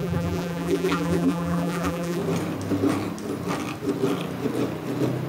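Screwdriver working a small screw against the sheet-steel frame of an AT computer case: faint, irregular scratching and clicking of metal on metal. The screw is not biting into the hole, as it does not fit the thread.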